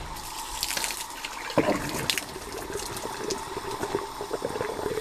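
Water from a garden hose running into a camper van's water tank, a steady gush with a held ringing tone as the tank fills, and a couple of knocks near the middle.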